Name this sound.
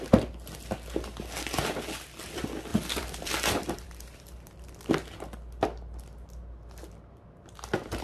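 plastic packaging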